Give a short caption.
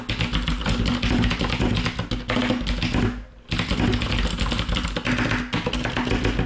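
Typing on a Razer BlackWidow mechanical keyboard with clicky Cherry MX Blue key switches.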